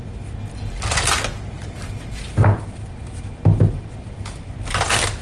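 A tarot deck being shuffled and handled: two brief papery swishes of cards, about a second in and again near the end, with a few soft knocks in between.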